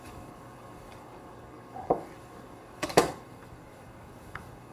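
A few sharp knocks of a kitchen knife against a wooden butcher-block board while puff pastry is cut into squares, the loudest pair about three seconds in.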